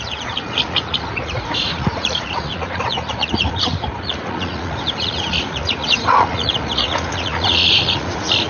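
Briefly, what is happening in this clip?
Chicks peeping rapidly and without pause, many short high calls overlapping.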